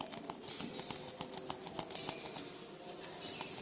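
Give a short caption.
Coloured pencil scratching over paper laid on a leaf: quick, light back-and-forth shading strokes making a leaf rubbing.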